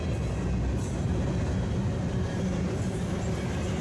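Double-stack container well cars of an intermodal freight train rolling past close by: a steady, loud noise of steel wheels running on the rails.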